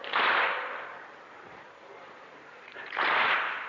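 Two unison strokes of a mourning crowd beating their chests (latm) in time with the lament. One comes about a third of a second in and the other about three seconds in, each a short, smeared slap.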